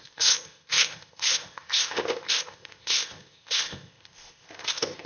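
Ratchet wrench clicking in short bursts, about two a second, as it is worked back and forth to back out a bolt.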